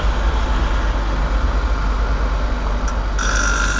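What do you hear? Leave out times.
Einhell bench grinder running with a steady hum while the broken tip of an Opinel Outdoor knife's steel blade is ground back to a point on the wheel.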